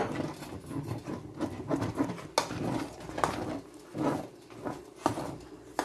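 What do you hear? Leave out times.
A spoon stirring thick maize porridge (soor) in a stainless steel pot.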